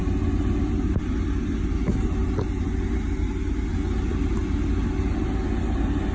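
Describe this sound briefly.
Engine running steadily, a continuous mechanical drone.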